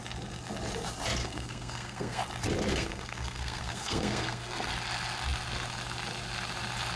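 Roasted sweet potatoes handled and set back down in a stone pot: a few soft knocks and bumps, the loudest about three seconds in, over a faint steady hum.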